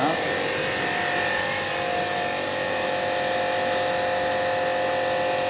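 Electric pressure washer running with a steady motor whine and the hiss of its water spray.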